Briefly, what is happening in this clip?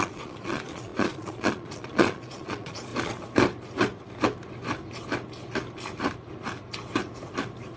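A mouthful of powdery white ice being bitten and chewed close up.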